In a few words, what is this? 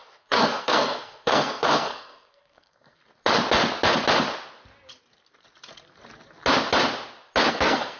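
pistol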